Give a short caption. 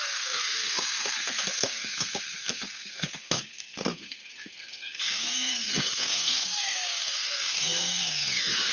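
Corded electric drill boring into aluminium square tubing in three long runs, its whine sliding up and down as the bit bites.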